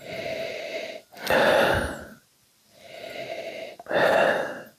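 A man breathing through his nose with a tulip whisky glass held to it, nosing the whisky: long quiet breaths alternate with two louder, shorter ones about one and a half and four seconds in.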